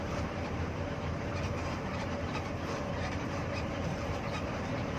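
Inside an intercity coach cruising on the highway: steady engine drone and road noise, with a faint steady whine and light ticks and rattles from the cabin.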